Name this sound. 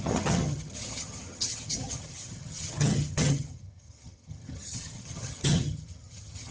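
body slam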